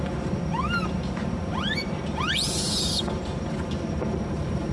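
Baby monkey crying: a few short squeals rising in pitch, then a louder, harsher shriek about two and a half seconds in.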